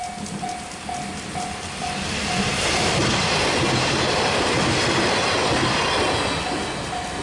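Level-crossing bell dinging steadily about twice a second while a red train comes up and passes close by. The rumble and clatter of its wheels on the rails swells about two and a half seconds in and drowns the bell, which is heard again near the end as the train noise dies away.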